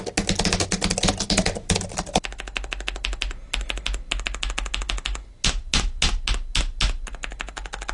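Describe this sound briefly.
Fast typing on the Sablute H1's non-mechanical keys, which the reviewer thinks are scissor switches.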